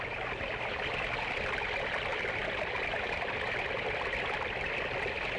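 Water falling and trickling steadily, a small spring spilling down over rocks and plants.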